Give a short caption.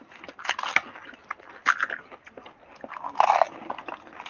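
Crisp fuchka (pani puri) shells being cracked open with the fingers and crunched and chewed by two people eating fast.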